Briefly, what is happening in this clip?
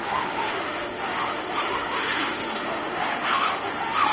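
Slot car running on a rally slot track: the small electric motor whines and the car rattles over the track, the noise rising and falling as it speeds up and slows.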